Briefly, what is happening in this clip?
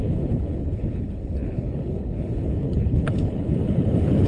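Skis running downhill through powder snow, heard as a steady low rumble with wind buffeting the microphone.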